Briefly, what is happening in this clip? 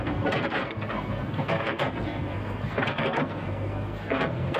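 JCB 3DX backhoe loader's diesel engine running steadily, with repeated sharp knocks and scrapes as the backhoe bucket works the pile of dug earth and tree root.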